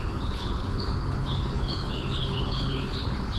Shuishang Ln., 桃米里, Puli Township - Birds sound
Bird sounds, in the woods
Nantou County, Puli Township, 水上巷, 19 April 2016, 07:04